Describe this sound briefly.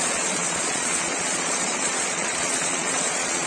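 A stream rushing steadily, an even, unbroken hiss of flowing water.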